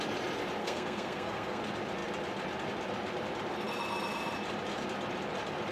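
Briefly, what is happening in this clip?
Horizontal milling machine running: a steady mechanical rattle and hum from its drive, gears and arbor-mounted cutter.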